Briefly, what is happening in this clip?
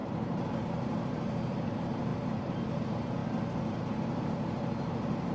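A steady, loud mechanical hum over a noisy rush.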